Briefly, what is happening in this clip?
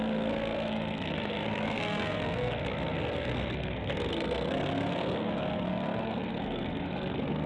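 Several racing riding lawn mowers' small engines running together on the track, their pitches rising and falling as the riders throttle up and ease off.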